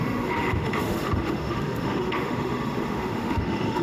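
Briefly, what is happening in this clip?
Daqin IDSKIN phone-film cutting plotter running a cut, its motors whirring as the cutter carriage moves across the film sheet.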